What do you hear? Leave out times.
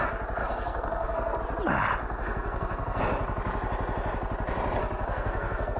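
2019 Beta ALP 4.0 dual-sport's Suzuki DR350-based single-cylinder four-stroke engine idling steadily with an even pulse. A few brief, louder rushes of noise sit over it.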